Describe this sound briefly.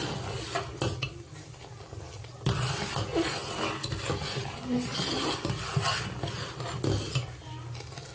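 Fine vermicelli (seviyan) being stir-fried in desi ghee: a spoon scraping and tapping against the pan in irregular clicks, a few knocks louder than the rest, over a faint sizzle.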